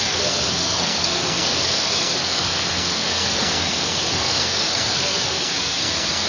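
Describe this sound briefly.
Steady hiss of falling water from a large indoor fountain spraying into its basin.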